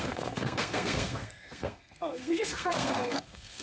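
A loud thump, then about a second of knocking and rustling, followed by a child's voice.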